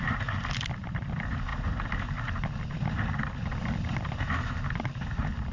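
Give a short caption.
Strong wind buffeting the microphone over the rush and splash of water off the hulls of a Windrush 14 catamaran sailing fast on a reach, with a heavy low rumble and the noise swelling and easing with the gusts.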